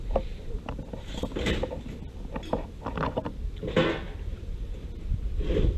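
Scattered light clatter and knocks of tools and supplies being handled on a workbench, with a few short rustling scrapes.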